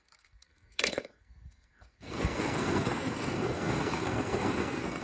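Plastic ball-pit balls clattering in a dense, continuous rattle as they are stirred, starting about two seconds in. A single sharp click comes about a second in.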